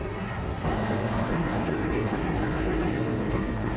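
A steady machine hum with a constant low tone, coming in about a second in and holding level.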